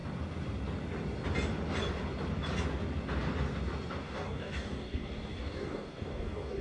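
Narrow-gauge freight train's wagons rolling along the track: a steady low rumble with irregular clicks and clanks from the wheels on the rails.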